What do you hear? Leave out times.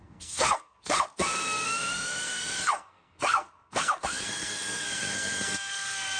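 Cordless electric ratchet spinning a socket to back out the front wheel-bearing hub bolts. There are two short blips.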